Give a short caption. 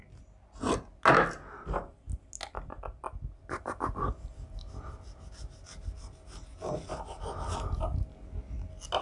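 A lemon being cut with a kitchen knife on a wooden cutting board and handled on a plastic citrus reamer: scattered knocks, clicks and scrapes.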